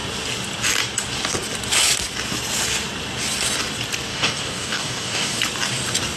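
Close-miked eating sounds of a person biting and chewing food, with a few sharp mouth clicks about one and two seconds in over a steady low hum.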